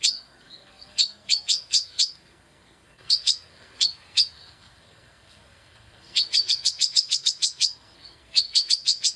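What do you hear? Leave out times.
A female brown-throated sunbird (kolibri kelapa) calling in rapid runs of sharp, high chirps, several notes to a run.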